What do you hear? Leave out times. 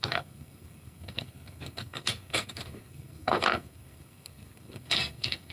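Plastic parts of a 3D-printed Caliburn foam dart blaster being handled and taken apart on a table: faint clicks and several short scraping rubs and clacks.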